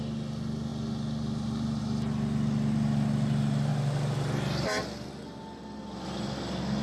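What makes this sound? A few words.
truck engine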